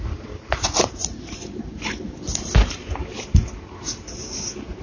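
Scattered crackles and clicks, with one sharp knock just before the three-second mark and a smaller knock a little under a second later.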